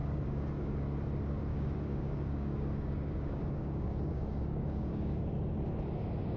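Vehicle engine running steadily with a low, even hum, heard from inside the cab.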